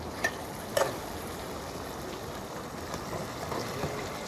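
Potatoes with onion and tomato frying in desi ghee in a cooking pot, a steady sizzle. Four sharp clinks of a utensil against the pot, two about half a second in and two near the end.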